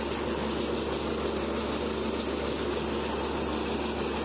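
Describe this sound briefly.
Borewell drilling rig running steadily at full power, its engine and air compressor blowing water and cuttings up out of the borehole: the bore has struck water.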